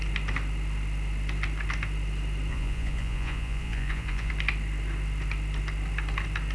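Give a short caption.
Computer keyboard typing in short bursts of quick keystrokes with pauses between, over a steady low hum.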